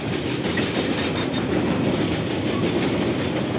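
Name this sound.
freight train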